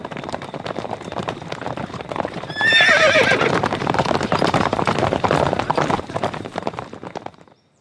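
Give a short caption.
Horses' hooves beating rapidly as they are ridden.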